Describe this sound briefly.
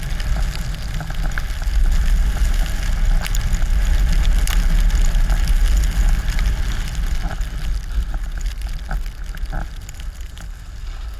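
Snowboard sliding over snow, with wind rumbling on the GoPro Hero3's microphone: a steady hiss and scrape of the board on the snow.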